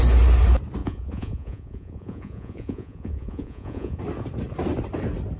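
Wind buffeting the microphone, cut off about half a second in; then a moving passenger train, its wheels rumbling and clicking over the rail joints, heard from an open carriage door.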